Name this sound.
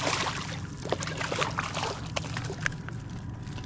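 fish splashing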